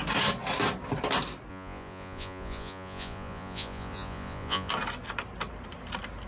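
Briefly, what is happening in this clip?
Hand tools clicking on metal fasteners while parts are fastened on a motorcycle engine.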